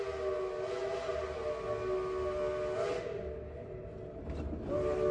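Shay geared steam locomotive's chime whistle blowing a long chord of several notes over steam hiss. The chord fades about three seconds in, then comes back loud near the end and slides up in pitch as the whistle opens again.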